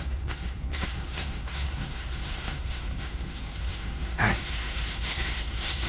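Rustling and scattered clicks of cloth and handling close to the microphone over a steady low rumble, with a short high voice sound about four seconds in.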